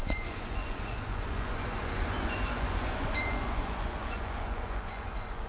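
A few short, faint high ringing tones at scattered moments, like small chimes, over a steady low rumble.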